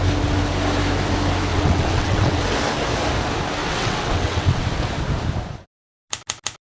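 Open-ocean waves rushing past a sailing catamaran's hull, with wind buffeting the microphone. About five and a half seconds in it cuts off suddenly, and typewriter keys clack in short quick runs of three or four.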